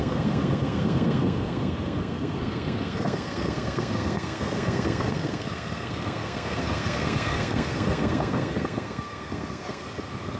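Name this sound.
vehicle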